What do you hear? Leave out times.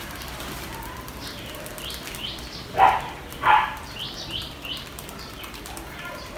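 Mice squeaking and scuffling in and around a metal box trap.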